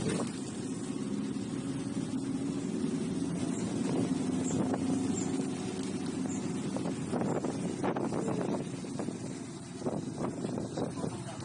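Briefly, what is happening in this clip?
Motorcycle engine running steadily while the bike rides along, its pitch shifting slightly with speed.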